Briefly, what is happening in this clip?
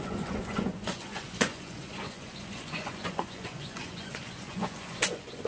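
Small wood fire on an earthen hearth being tended.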